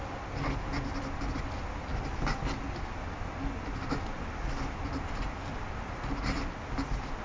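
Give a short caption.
A pen writing in cursive on lined notebook paper: a faint scratching of the tip across the paper, broken by small irregular ticks as strokes start and stop.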